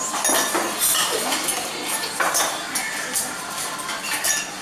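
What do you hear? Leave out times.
Clatter of cutlery against ceramic plates and dishes: many irregular clinks and taps.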